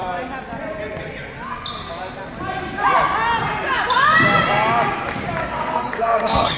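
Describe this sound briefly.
Basketball game sounds echoing in a large gym: a ball bouncing, sneakers squeaking on the hardwood floor and indistinct voices.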